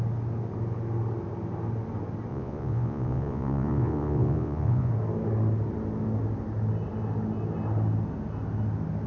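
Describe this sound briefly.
Piston engines of a World War II-era propeller airplane droning overhead: a low, steady hum that wavers in pulses.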